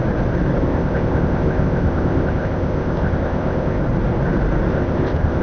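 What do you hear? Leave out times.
Steady engine and road noise inside the cab of a heavy goods truck cruising at motorway speed on active cruise control.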